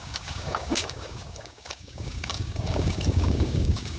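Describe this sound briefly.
Loaded wooden buffalo cart drawn by two water buffalo through a muddy field track, with a low rumble and sloshing of hooves and wheels in wet mud.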